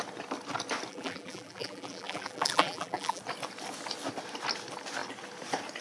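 Close-miked eating sounds: people chewing food, with irregular small clicks and taps of chopsticks against bowls and plates, a little louder about three seconds in.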